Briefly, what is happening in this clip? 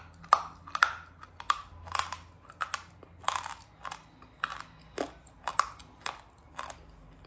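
Close chewing of a thin piece of crunchy baked shale, an edible clay.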